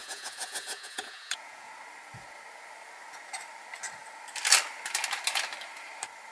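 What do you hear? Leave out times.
A kitchen knife cutting a potato on a wooden cutting board: scattered knocks of the blade on the board.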